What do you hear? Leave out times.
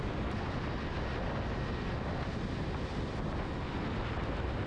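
Steady rush of road and wind noise from being towed at speed alongside a small pickup truck.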